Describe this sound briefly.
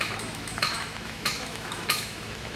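Hammer tapping on a chisel as stone is carved.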